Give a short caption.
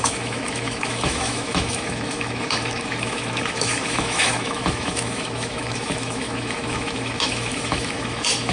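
Wooden spoon stirring chicken and vegetables in a large metal pot, with a steady low simmer underneath and scattered sharp clicks and knocks of the spoon against the pot. A steady low hum runs beneath it all.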